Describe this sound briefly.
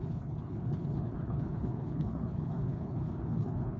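Steady low cabin roar of an Airbus A330-300 in cruise, engine and airflow noise heard from an economy seat.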